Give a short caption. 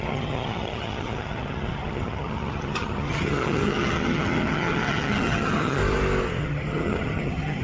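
Street traffic noise.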